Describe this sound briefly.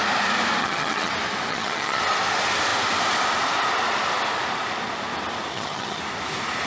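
Intermodal freight train hauled by two FS E.405 electric locomotives passing at speed.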